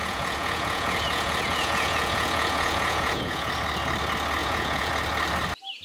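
Heavy three-axle tipper truck's diesel engine running steadily, a loud, even drone; it cuts off suddenly near the end.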